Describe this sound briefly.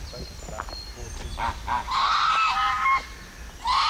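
Domestic geese honking.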